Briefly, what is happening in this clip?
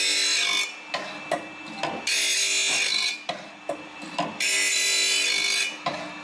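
Carbide-tipped circular saw blade being sharpened on an OSW-5M saw-sharpening machine. The grinding wheel takes one tooth at a time.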